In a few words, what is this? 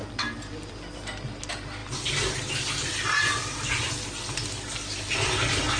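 pouring milk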